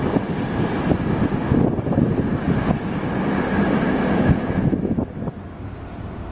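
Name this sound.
freight train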